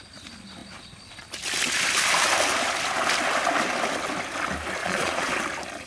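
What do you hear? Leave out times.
Water poured from a large plastic jug gushing and splashing into a big empty metal wok.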